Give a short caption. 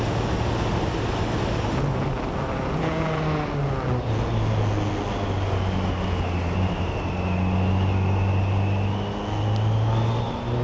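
BAC Mono single-seater's four-cylinder engine driven hard on a race track, heard onboard over wind rush. The engine note steps and glides through gear changes.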